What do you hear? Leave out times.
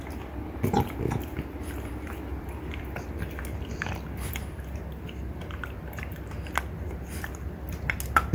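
French bulldog gnawing a deer antler: irregular scraping and clicking of teeth grinding on the hard antler, with a few louder crunching bites.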